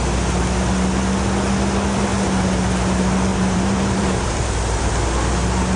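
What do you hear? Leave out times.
Engine-driven rice threshing machine running steadily as rice sheaves are fed in by hand: a constant engine hum under a rushing hiss of the threshed straw and chaff being blown out.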